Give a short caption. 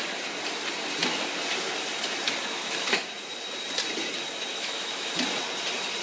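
Automatic rotary blister sealing machine running: a steady mechanical clatter broken by sharp clanks.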